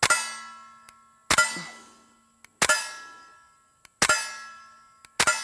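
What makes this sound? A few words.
gunshots and steel targets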